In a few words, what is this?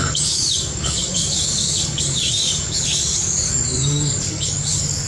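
birds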